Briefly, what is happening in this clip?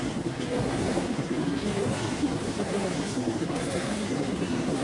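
Double-stack intermodal freight cars rolling past close by: a steady, loud rumble with the repeated clickety-clack of wheels passing over rail joints.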